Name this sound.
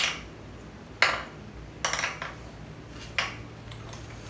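engine gears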